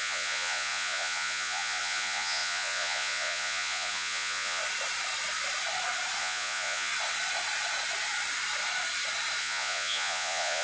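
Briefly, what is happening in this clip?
Heat gun blowing a steady hiss of hot air over freshly poured epoxy on a cup, which smooths the coat out.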